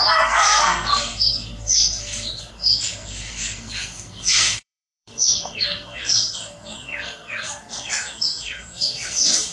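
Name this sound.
birds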